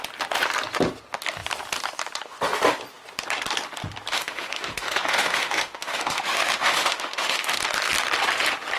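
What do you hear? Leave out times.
Clear plastic wrapping around a tripod crinkling and rustling as it is handled and unwrapped, in irregular bursts of crackle.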